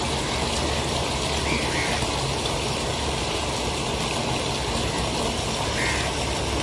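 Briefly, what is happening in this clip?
Steady rushing background noise outdoors.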